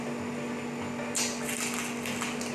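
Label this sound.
chewing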